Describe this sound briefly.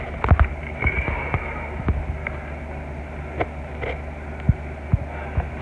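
Handling noise on a phone's microphone: scattered knocks, clicks and rubs as it is moved about, with two clusters of louder knocks, over a steady low hum.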